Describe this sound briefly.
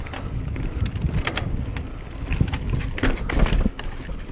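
Mountain bike ridden fast down a dirt forest trail: tyres rumbling over the dirt, with frequent rattling knocks from the bike as it hits bumps.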